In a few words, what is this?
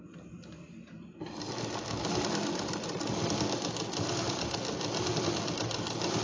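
sewing machine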